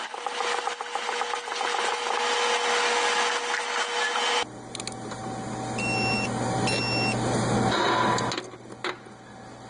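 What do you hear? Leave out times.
Quarter-inch hand ratchet with a long extension clicking rapidly as it turns a loosened spark plug.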